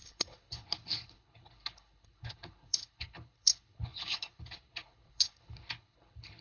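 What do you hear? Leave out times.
Australian coins clinking against one another and the tabletop as they are picked up and shuffled in the hand. The sound comes as scattered sharp clinks, a few in quick little runs.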